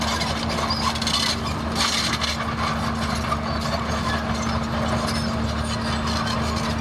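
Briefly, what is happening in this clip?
Komatsu D31A crawler bulldozer's diesel engine running at a steady pitch, with scattered metallic clinks from the machine and its steel tracks.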